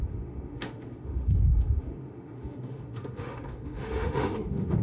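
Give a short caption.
ISDIR guillotine paper cutter being unwrapped and tried out: plastic wrap rustling.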